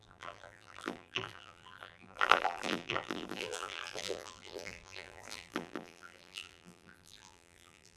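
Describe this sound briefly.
Engine oil running and dripping out as the oil filter is unscrewed.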